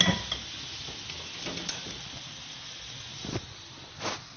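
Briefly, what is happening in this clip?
Soy sauce and sugar cooking liquid sizzling and bubbling in a hot pan as boiled baby potatoes are poured in from a pot.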